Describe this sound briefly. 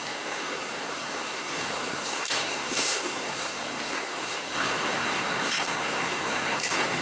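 Snow crunching as it is packed by hand and scooped with a plastic snow shovel.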